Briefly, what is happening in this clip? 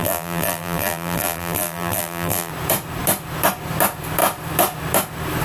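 Hammer striking a bent metal license plate held on a wooden post, reshaping it.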